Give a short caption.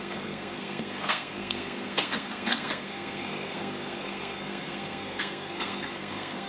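Food being plated by hand on a ceramic plate: a few scattered light clicks and taps, over a steady background hum with several fixed tones.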